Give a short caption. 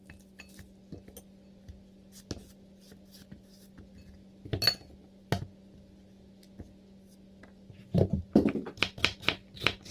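Small kitchen knife slicing peeled apples on a plastic cutting board.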